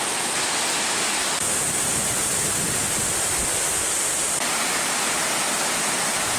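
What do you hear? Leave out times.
Waterfall rushing.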